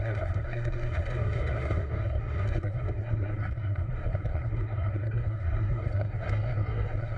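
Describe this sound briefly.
Peugeot 207 rally car driven at speed on a dirt road, heard from inside the cabin: a steady engine drone mixed with tyre and road noise, with no big changes in loudness.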